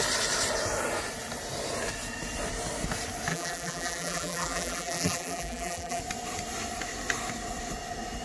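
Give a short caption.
Vacuum cleaner running steadily, its hose nozzle sucking pet hair and dirt off the car's floor carpet under a folded rear seat.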